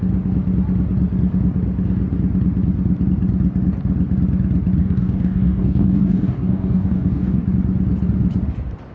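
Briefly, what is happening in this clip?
Steady low engine drone and rumble of road traffic, with one constant low hum throughout.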